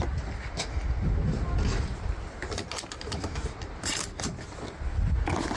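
Low steady rumble with a few scattered clicks and knocks as shotgun shells and gear are handled on a wooden table, the strongest cluster of knocks about four seconds in.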